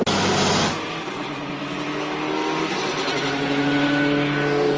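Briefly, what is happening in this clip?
Touring race cars' engines running as the field goes through a corner.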